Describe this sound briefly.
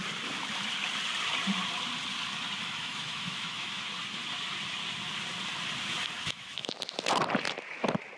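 Water rushing through an enclosed tube water slide as a rider slides down, a steady hiss.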